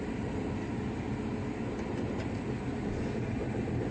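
Steady low rumble of a vehicle on the move, heard from inside the cab: engine and road noise with no distinct knocks or tones.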